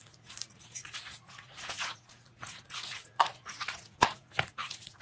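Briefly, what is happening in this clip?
A hand kneading a moist mixture of grated cabbage and gram flour in a plastic bowl: irregular soft squishing and crunching.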